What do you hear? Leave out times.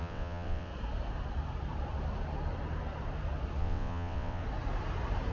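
Steady city traffic noise on rain-wet roads: a continuous low rumble of vehicles with the hiss of tyres, and no single passing vehicle standing out.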